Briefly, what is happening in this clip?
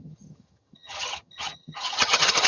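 Cordless drill boring a grafting hole into a young flowering crabapple trunk. After two short trigger blips, the drill runs in long spells with brief stops, its motor whining steadily as the bit cuts into the wood.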